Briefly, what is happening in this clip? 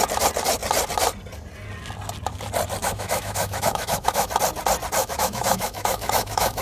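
Carrots being grated by hand on a stainless steel box grater.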